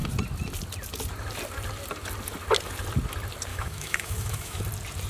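Gloved hands rubbing thick, wet masala paste into raw whole chickens in a large metal tub: irregular squelching and handling noise with scattered small clicks, and one sharper click about two and a half seconds in.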